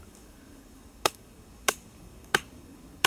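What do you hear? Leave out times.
Sharp knocks of a heavy full-tang fixed-blade bushcraft knife, the Survival Lilly APO-1, striking into a stick on a tree stump.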